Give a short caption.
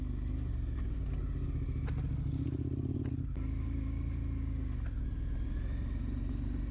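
Adventure motorcycle's engine running under way, loud and continuous, its pitch rising and falling as the throttle is opened and closed, with a few brief dips.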